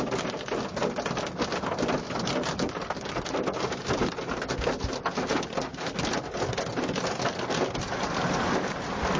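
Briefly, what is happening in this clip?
Heavy hailstorm with rain: a loud, dense clatter of countless hailstones pelting the car and the street.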